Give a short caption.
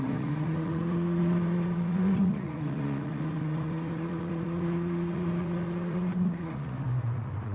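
Turbocharged 2.2-litre four-cylinder of a 1989 Ford Probe GT, heard from inside the cabin, accelerating hard with its revs climbing.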